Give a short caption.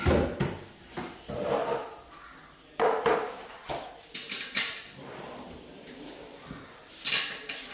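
Knocks, scrapes and clatter of a white laminated board panel and wardrobe drawer parts being handled, with the panel set down on a wooden floor.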